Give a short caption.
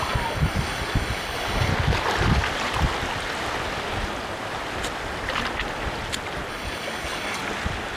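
Small waves washing on the beach, a steady rushing.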